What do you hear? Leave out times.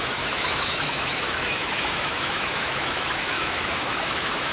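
Forest ambience.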